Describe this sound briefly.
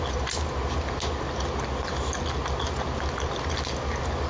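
Close-up mouth sounds of someone chewing chewy Korean rice cakes (tteokbokki), with scattered small wet clicks and smacks over a faint steady low hum.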